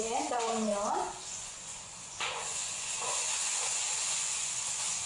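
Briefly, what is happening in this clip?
Chopped garlic sizzling in a frying pan, with a silicone spatula stirring, scraping and tapping against the pan.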